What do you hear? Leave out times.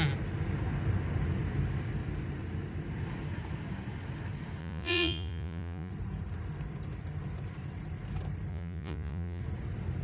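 Car engine and road noise heard from inside the cabin while driving, a steady low rumble.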